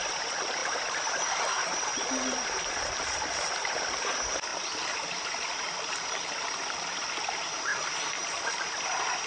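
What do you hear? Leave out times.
Steady rushing and trickling of a forest stream.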